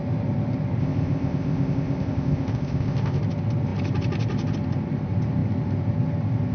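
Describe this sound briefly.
Combine harvester running steadily while cutting, a constant low engine and machinery drone.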